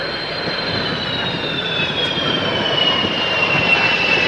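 Delta-wing jet fighter's engine as it lands: a steady jet rush with a high whine that slides slowly down in pitch, growing a little louder.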